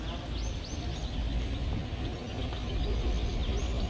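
Small birds chirping in many short, high calls over a steady low rumble.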